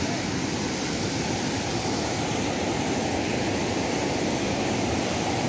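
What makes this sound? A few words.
stream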